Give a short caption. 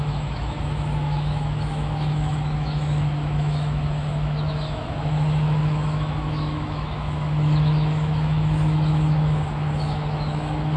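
Outdoor ambience: a steady low hum that drops out briefly now and then, with faint high chirps scattered throughout.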